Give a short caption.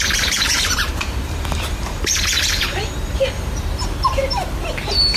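Kelpie puppy yapping during play, in three short bursts with faint chirps between them.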